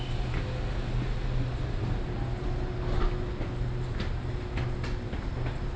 From the station platform, Through the hall, Go to the square outside the station